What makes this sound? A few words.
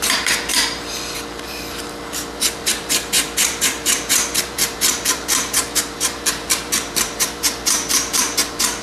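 knife scraping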